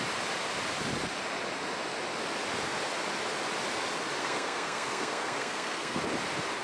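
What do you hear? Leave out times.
Ocean surf washing steadily on the shore, with wind buffeting the microphone in several short low gusts.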